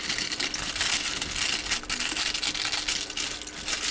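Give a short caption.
Water splashing and sloshing as a plastic compost bag is washed out in a stainless-steel kitchen sink, with the plastic crinkling as it is handled.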